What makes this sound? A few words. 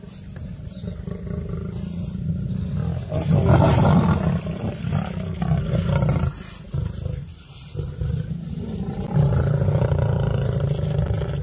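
lion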